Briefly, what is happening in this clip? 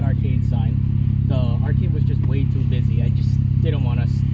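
A man talking over a steady low hum from an idling car engine.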